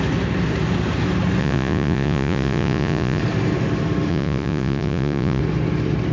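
Car ferry's engines running steadily as it lies at the loading ramp: a low drone under an even rush of noise.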